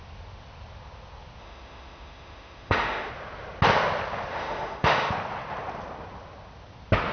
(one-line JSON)
{"title": "aleja Spacerowa, Siemianowice Śląskie, Polska - shooting range", "date": "2019-05-26 11:30:00", "description": "close to the shooting range\n(Sony PCM D50 DPA4060)", "latitude": "50.32", "longitude": "19.03", "altitude": "281", "timezone": "GMT+1"}